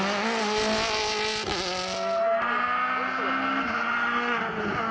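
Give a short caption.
Rally cars, Mini WRCs among them, driven hard through corners on a tarmac stage: engines rising and falling in pitch through gear changes and lifts.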